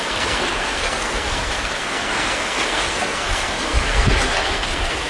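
Seawater washing and splashing among the concrete tetrapods of a breakwater, a steady wash, with a brief low gust of wind on the microphone about three and a half seconds in.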